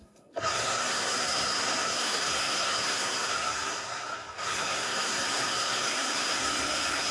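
Electric food processor motor running at full speed, puréeing banana, strawberries, cottage cheese and honey into a smooth paste. It starts suddenly, slows briefly about four seconds in, then picks up again at once and runs on.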